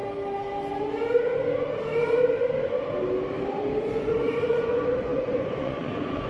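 Madrid Metro Serie 8400 CAF electric train pulling away from the station: its traction motors whine in a stack of tones that rises in pitch in two sweeps as it accelerates, over the rumble of the running train.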